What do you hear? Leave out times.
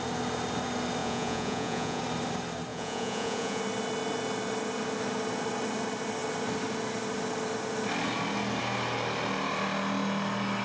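Leaf spring eye grinding machine running: electric motors driving abrasive grinding wheels against the steel eye of a leaf spring, a steady grinding noise over a constant motor hum.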